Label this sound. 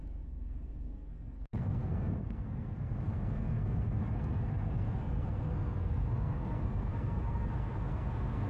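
van engine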